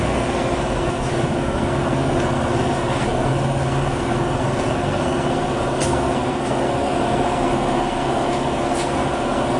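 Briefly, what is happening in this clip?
A motor running steadily, holding one even pitch.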